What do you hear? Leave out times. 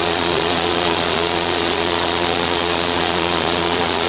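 Table saw running and cutting a wooden board into a disc as it is turned on a pivot pin, a steady loud whine of blade and motor.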